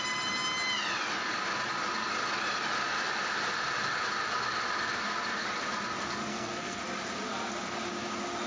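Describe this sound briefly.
Loud, steady drone of a ship's engine room with large marine diesel engines running, a dense hum with several held tones.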